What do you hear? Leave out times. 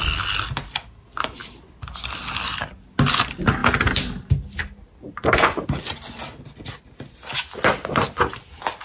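Double-sided tape runner drawn across card stock in a few strokes, each pass a rasping, ratchety whirr.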